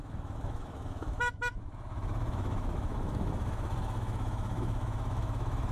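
Royal Enfield Himalayan motorcycle's engine running steadily as it climbs a hill road. A horn gives a short beep right at the start and another about one and a half seconds in.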